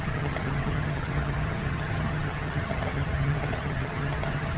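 A few faint, short computer mouse clicks, about four spread through the stretch, over a steady low hum.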